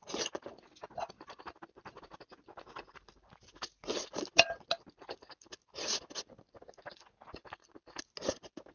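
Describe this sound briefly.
Close-miked chewing and crunching of a mouthful of rice with stir-fried green peppers, with a ceramic spoon clicking and scraping against a glazed ceramic bowl now and then.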